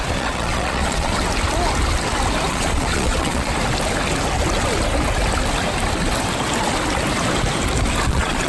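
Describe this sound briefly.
Bare feet splashing and sloshing through shallow water, over a steady wash of moving water, with a few low thumps.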